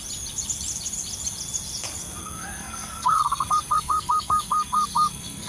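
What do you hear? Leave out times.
Zebra dove (perkutut) cooing.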